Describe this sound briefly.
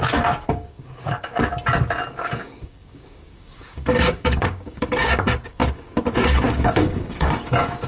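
A steel air compressor tank being handled onto a metal shelf: irregular knocks and clunks, with stretches of scraping and rubbing as it is slid and shuffled into place.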